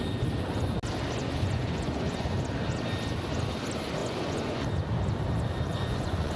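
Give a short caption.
Mil Mi-28N attack helicopter running: steady rotor and twin turboshaft engine noise, with a faint, steady high turbine whine over it.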